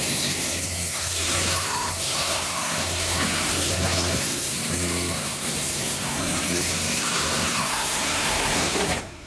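Pressure washer running: a steady motor hum under the hiss of the water jet spraying a car's lower body and wet ground. It stops abruptly about nine seconds in.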